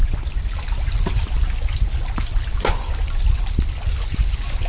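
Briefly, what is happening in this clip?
Tennis ball struck by a Yonex VCORE Tour G racket on groundstrokes.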